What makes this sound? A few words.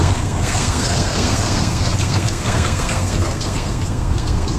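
rain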